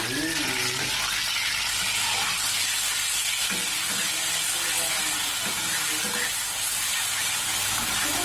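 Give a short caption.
Garlic, and later genjer leaves, sizzling in hot oil in a frying pan while a spatula stirs, with scattered knocks and scrapes of the spatula against the pan.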